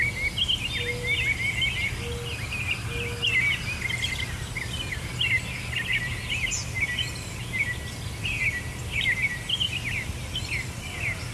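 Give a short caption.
Many small songbirds chirping and twittering continuously in a dense chorus, over a steady low hum.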